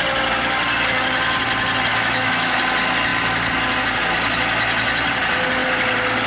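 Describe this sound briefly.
Case 1845 skid steer's diesel engine running steadily while the loader drives around.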